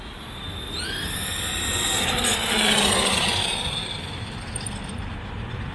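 Brushless electric RC car's motor and drivetrain whine, rising in pitch as it speeds up, loudest about two and a half seconds in, then easing off. A steady low rumble lies under it.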